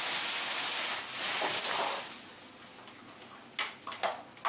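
Clear plastic packaging crinkling as it is handled, fading out about two seconds in. Near the end come a few short sharp plastic clicks and knocks as a wand is fitted to a Dyson DC40 upright vacuum cleaner.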